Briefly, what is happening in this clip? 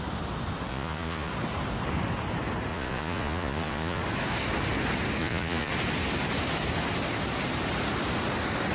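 Ocean surf: small waves breaking and washing up the sand, a steady rushing that swells and eases as each wave comes in.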